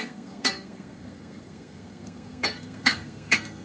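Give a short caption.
Hammer striking the steel yoke of a truck drive shaft's universal joint.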